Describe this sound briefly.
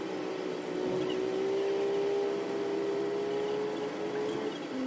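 Bus engine heard from inside the cabin under way, its note stepping down and climbing again with gear changes and throttle.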